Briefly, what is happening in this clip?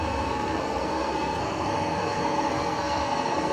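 Model diesel locomotive and its coaches running on a model railway layout.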